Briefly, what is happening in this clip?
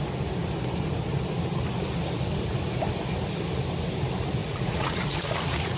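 Steady rush of river water.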